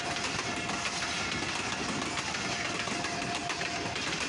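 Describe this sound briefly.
Passenger coaches of an express train rolling past at speed on a through run.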